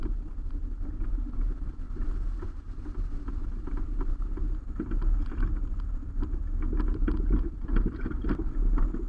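Subaru Baja driving slowly over a rough dirt and gravel track, heard through a camera mounted on the roof rack: a steady low rumble with many short knocks and rattles, thickest in the second half.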